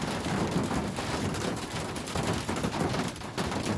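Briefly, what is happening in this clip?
Hail hitting a school bus's metal roof and windows, heard from inside the cabin: a loud, continuous clatter of countless hard impacts.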